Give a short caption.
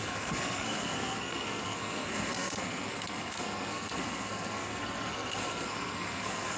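Vehicle engine idling steadily, with a constant high whine over the low hum and a few sharp clicks and knocks scattered through.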